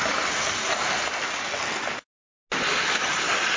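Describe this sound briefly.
Model train locomotives running round the layout: a steady whirring rumble of electric motors and metal wheels on the track.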